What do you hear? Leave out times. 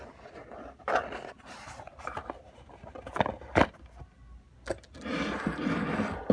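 Fingernails tapping, scratching and rubbing on a gift box and small items, in irregular clicks and scrapes.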